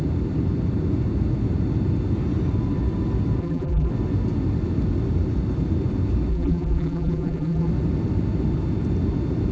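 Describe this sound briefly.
Steady, low cabin rumble of a Boeing 757-200 in flight, engine and airflow noise heard from a window seat.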